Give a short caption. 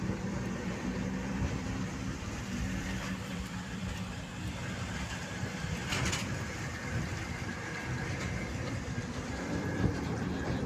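Ashok Leyland tipper truck's diesel engine and road noise, heard from inside the cab while cruising at steady speed: a constant low drone with a steady hum, broken by four short sharp knocks spread through.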